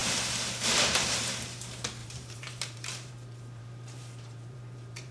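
Hands stirring through shredded paper strips in a glass box, a dense papery rustling that dies away about one and a half seconds in. Then a few short crinkles as a paper slip is pulled out and unfolded.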